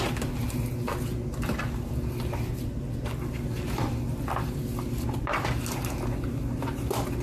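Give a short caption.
Hands kneading and mixing raw ground meat in a plastic tray: soft squishing with scattered sharp clicks and taps.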